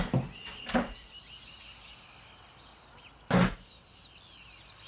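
A door being opened, with short clicks and knocks of its handle and latch in the first second, then one sharp thud about three and a half seconds in. Faint birds chirp in the background.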